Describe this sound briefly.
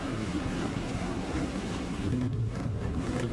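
Loud, steady cockpit noise of a jet airliner on final approach in snow.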